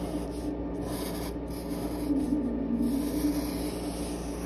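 Sharpie permanent marker tip drawing along paper: a faint, steady rubbing as a line is traced.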